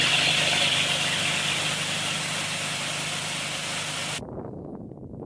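Treated soybean seed pouring out of a seed tender's auger tube into a planter box: a steady rushing hiss over the even hum of the auger's engine. It cuts off suddenly about four and a half seconds in, leaving a much fainter background.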